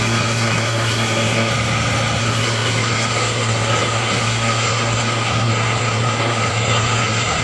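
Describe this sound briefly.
Rice combine harvester's engine and working machinery running steadily, a constant hum with a strong low drone.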